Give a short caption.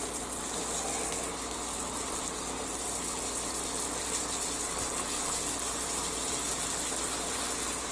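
Ground beef sizzling in pooled grease on an open George Foreman contact grill.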